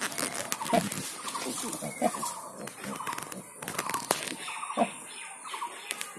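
Nursing sow grunting in short, repeated grunts about once a second while her piglets suckle, with short high chirps in the background.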